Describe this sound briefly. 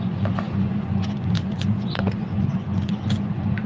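Kitchen knife cutting green bell pepper on a plate: scattered light taps and clicks of the blade.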